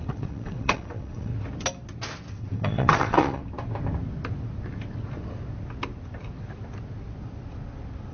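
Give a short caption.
Snap ring pliers clicking and scraping on the metal reverse assembly of a go-kart as a snap ring is worked back over the groove that holds the reverse cable's ball in its socket.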